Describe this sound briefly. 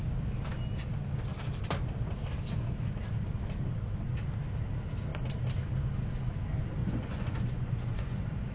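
Train running on the Hakodate Main Line, heard from inside the passenger car: a steady low rumble with scattered clicks and knocks from the wheels and track.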